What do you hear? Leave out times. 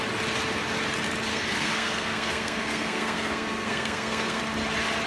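Hydraulic cardboard baling press running: a steady machine hum, with several held tones over a broad noise, from its hydraulic drive.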